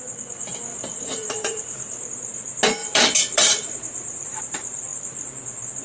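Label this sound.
trill, cookware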